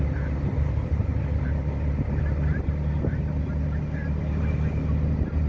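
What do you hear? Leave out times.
Small engine of a three-wheeled auto rickshaw running under way, heard from the passenger seat with road and wind noise; its pitch shifts a few times as it slows and picks up speed.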